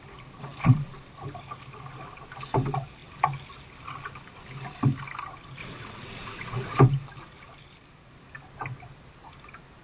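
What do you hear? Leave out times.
A canoe being paddled through light sea chop.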